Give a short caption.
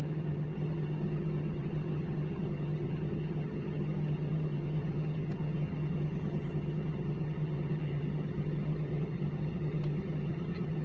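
Airbus A318-111's CFM56-5B engines idling, heard inside the cabin as a steady drone with a constant low hum, the aircraft on the ground at taxi idle before takeoff.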